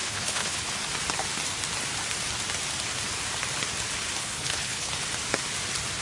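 Light rain falling steadily on the leaves and woodland floor, an even patter with a few single drop ticks and one sharper tick near the end.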